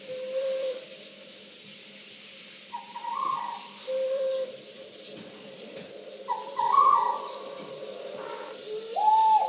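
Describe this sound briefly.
Scattered whistle-like calls over a faint steady drone.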